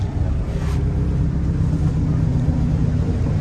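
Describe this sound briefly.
Steady low engine hum, growing slightly louder, with a few faint clicks over it.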